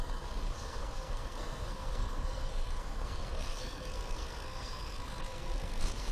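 Wind rushing over an action camera's microphone while riding a Romet Orkan bicycle, mixed with tyre and road noise, steady throughout.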